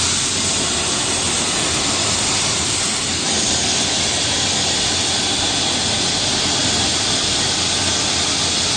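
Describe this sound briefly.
Cybertronic CNC plasma cutter's torch cutting through sheet metal: a steady, loud hiss of the plasma arc and cutting gas, strongest in the high range and without breaks.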